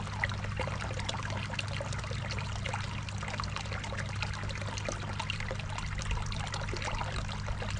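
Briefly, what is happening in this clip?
Water trickling and splashing steadily into a koi pond, with a steady low hum underneath.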